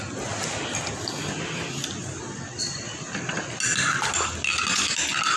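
Cutlery and dishes clinking and clattering on a table, a quick run of sharp knocks with short ringing, starting about three and a half seconds in.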